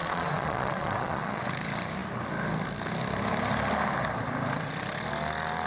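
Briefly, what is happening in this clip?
Airboat's twin-engine tiller air-propulsion unit (Sapsan-18B-2D, two small petrol engines, 18 hp together, driving a 1250 mm wooden propeller) running under power as the airboat moves across snow. The engine note rises and falls several times, with a continuous rush of propeller noise.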